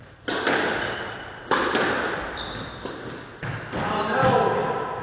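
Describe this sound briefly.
Squash rally: the hard rubber ball smacked by racquets and hitting the walls and floor, sharp impacts at irregular intervals, each echoing around the enclosed court.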